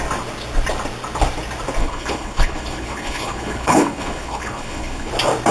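Scattered light clicks and knocks of kitchen things being handled while salt is fetched, with one louder knock about three and a half seconds in, over a faint steady room hum.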